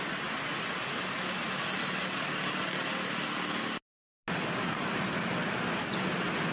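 Steady outdoor background hiss with a thin, high, steady whine over it, broken by a moment of dead silence about three and a half seconds in.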